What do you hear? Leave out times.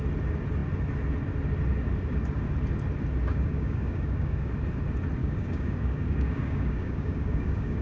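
Steady low rumble and rush of a TGV high-speed train running at speed, heard from inside the passenger cabin.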